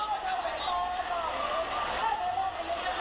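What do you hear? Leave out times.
A Ford pickup truck's engine running as it rolls slowly past close by, with several people shouting and cheering over it.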